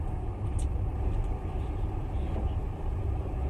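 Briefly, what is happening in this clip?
Passenger train running steadily, heard from inside the carriage: a constant low rumble of wheels on rails, with a few faint clicks and rattles.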